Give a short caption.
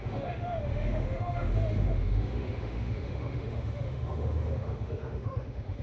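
Indistinct voices of several people talking over one another above a steady low rumble.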